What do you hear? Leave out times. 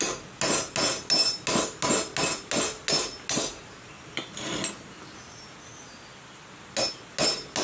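Hammer striking a steel rod held inside a rusty electric motor housing.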